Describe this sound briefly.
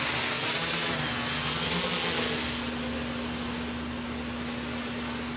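Quadcopter's brushless motors and 10-inch props buzzing in flight, with a high whine that wavers as the throttle changes.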